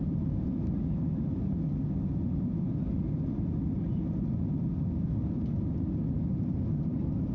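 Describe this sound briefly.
Airbus A320's jet engines at take-off thrust during the take-off roll, heard inside the cabin: a loud, steady low rumble.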